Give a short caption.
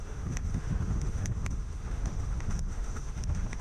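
Foes Mutz fat bike riding over dry, leaf-covered singletrack: a steady low rumble of wind and tyre noise on the camera microphone, with irregular sharp clicks and rattles from the bike.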